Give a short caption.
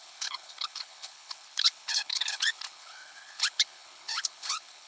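Irregular light clicks, taps and short squeaks of small hand-tool work: a screwdriver turning small screws into a model tractor's metal frame, with small metal parts and tools being handled.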